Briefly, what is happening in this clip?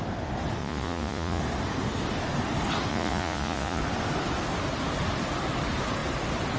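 Fast-flowing river running high, its water rushing steadily as one continuous wash of noise; high enough that it is reckoned a class 5 river.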